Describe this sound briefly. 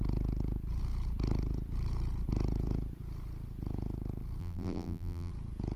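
A domestic cat purring, a steady low rumble that swells and eases in regular pulses with its breathing.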